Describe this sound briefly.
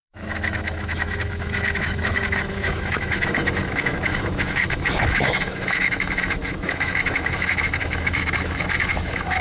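Electric RC collective-pitch helicopter in flight, heard from a camera on its frame: a steady motor-and-rotor drone with a constant fine rattle, starting a moment in after a brief dropout.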